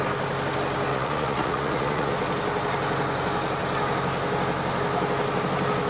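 Farm tractor engine running at a steady, even pitch while towing a hay wagon.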